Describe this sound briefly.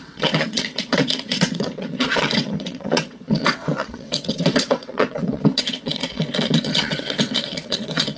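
Irregular clicking, tapping and rattling of lawnmower handle parts being pushed and fitted together by hand during assembly.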